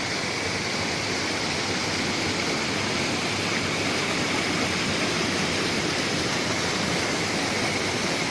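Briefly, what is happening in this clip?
Water of a small waterfall and stream cascading over rock ledges: a steady rushing noise that does not let up.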